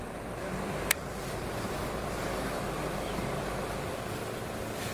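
Car engine idling steadily, a low even rumble, with two sharp clicks about half a second and nearly a second in.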